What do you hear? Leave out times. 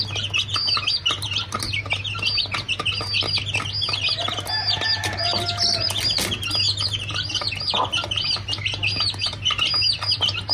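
Chicks peeping nonstop in quick high chirps as they feed, with a hen's low clucks a couple of times and beaks tapping on the feed dish.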